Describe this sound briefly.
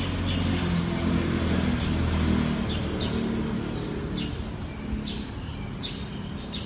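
Birds chirping in short, repeated calls over faint outdoor background noise.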